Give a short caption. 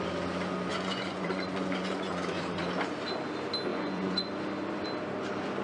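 Hitachi 210 tracked excavator running, its engine holding a steady hum as the loaded bucket of concrete rubble is lifted and swung.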